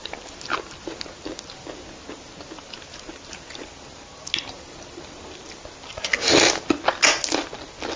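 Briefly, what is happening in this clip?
Close-miked chewing and mouth sounds of a person eating semolina fufu with slimy okra soup by hand: scattered short clicks and smacks.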